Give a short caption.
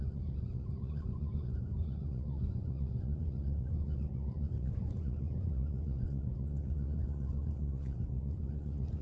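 Steady low engine rumble with a constant droning hum.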